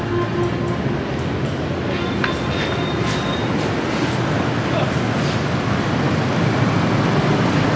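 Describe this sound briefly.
Road traffic noise from a passing vehicle, building slowly.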